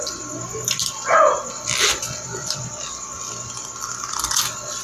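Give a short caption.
Husks being peeled and torn off an ear of boiled sweet corn: scattered sharp crackles and rustles.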